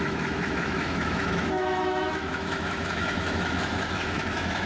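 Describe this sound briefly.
ALCO WDG3A diesel locomotive's V16 four-stroke engine chugging, growing steadily louder as it approaches.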